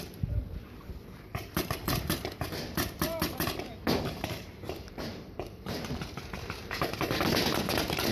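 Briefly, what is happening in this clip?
Paintball markers firing in scattered, irregular shots.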